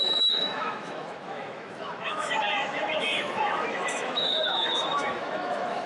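Two referee's whistle blasts, one lasting about a second at the start and a shorter one about four seconds in, over constant crowd chatter and shouting in a large hall.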